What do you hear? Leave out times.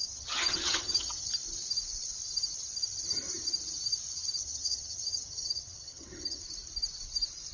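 Steady high-pitched chorus of field insects such as crickets, with a faint evenly repeating chirp beneath it. A few soft rustles come and go over it.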